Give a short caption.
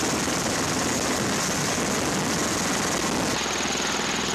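Bell Boeing V-22 Osprey tiltrotor in helicopter mode, its two Rolls-Royce AE 1107C turboshafts and proprotors running loudly during hover, landing and takeoff. The sound changes abruptly at several cuts.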